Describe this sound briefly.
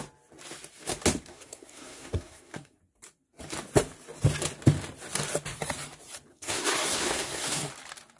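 Packing tape being torn and peeled off a cardboard shipping box, with the cardboard flaps scraping and crackling as they are pried apart and folded open.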